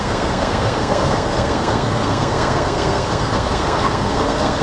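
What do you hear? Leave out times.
Heavy rain pouring down in a steady, even downpour.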